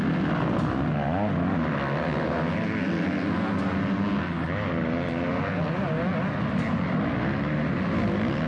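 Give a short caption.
Several motocross bikes racing together, their engines revving up and down and overlapping in a steady, loud buzz.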